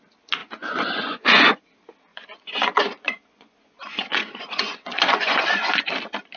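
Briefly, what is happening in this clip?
Metal parts of an opened VCR being handled: the sheet-metal chassis, shields and heatsink click, clink and rattle.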